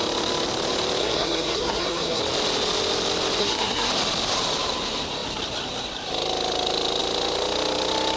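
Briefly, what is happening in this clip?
Go-kart engine heard from the driver's seat, revving up along the straights and dropping in pitch each time the throttle is lifted for a corner, several times over.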